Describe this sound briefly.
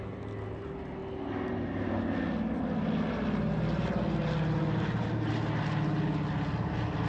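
Douglas C-47 Dakota's twin piston radial engines droning steadily as it flies past in a display.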